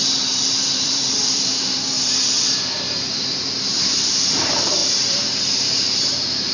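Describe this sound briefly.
A steady mechanical hum with a high hiss running underneath, and a few light knocks as plywood boards are handled.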